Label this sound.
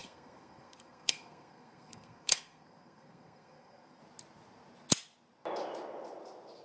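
pistol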